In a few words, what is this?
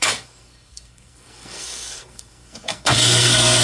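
lathe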